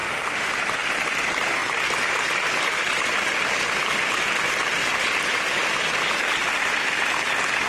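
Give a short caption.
Audience applauding.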